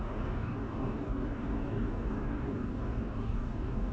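Steady road and engine noise heard from inside a Hyundai i20's cabin while it drives along, an even rumble with no distinct events.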